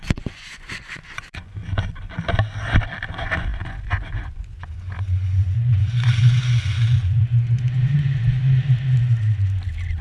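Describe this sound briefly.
Skiing fast through deep powder: wind buffets the camera's microphone in long low rumbling stretches, with the hiss of skis spraying snow through the turns.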